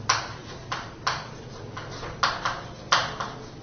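Chalk writing on a chalkboard: a string of short, sharp chalk strokes and taps at an uneven pace, about nine in four seconds, as a word is written out.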